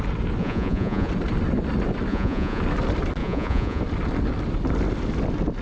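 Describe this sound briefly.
A mountain bike riding down a dry dirt trail: steady wind rushing on the microphone over the tyres rolling on packed dirt.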